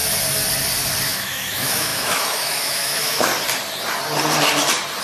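Small quadcopter drone's electric motors and propellers whirring with a steady high whine and hiss, broken by a few sharp knocks, the loudest about three and a half seconds in.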